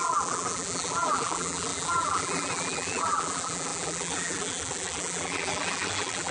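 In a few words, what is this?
crow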